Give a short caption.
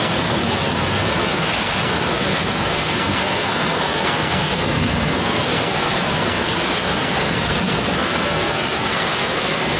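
Heavy rain falling steadily on a flooded concrete yard and its puddles: an even, unbroken hiss.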